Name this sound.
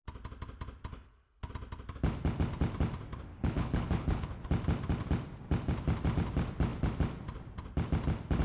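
fireworks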